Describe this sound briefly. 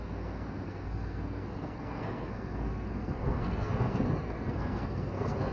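Sumitomo tracked excavator's diesel engine running over the steady rush of a flooded river, with a few sharp knocks of rock and bucket striking stone.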